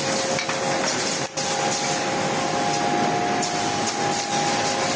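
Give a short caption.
Automatic A4 roll-to-sheet cutting and inline ream-packing line running: a steady mechanical din with a few held tones, broken now and then by short bursts of hiss.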